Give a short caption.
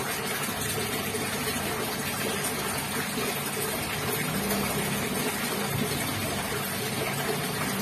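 Liquid soap mixture pouring from a plastic bag into a plastic bucket and sloshing as the bag is worked in it: a steady, even splashing.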